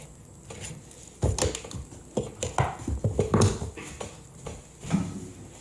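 A quick run of sharp knocks and taps close to the microphone, about a dozen over two and a half seconds, the loudest two about two and a half and three seconds in, then a few softer bumps.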